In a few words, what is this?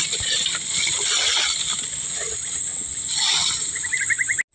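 rustling foliage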